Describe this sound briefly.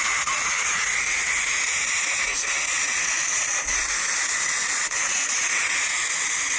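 Ghost box (spirit box) sweeping radio frequencies: a steady, loud hiss of radio static with a few faint clicks.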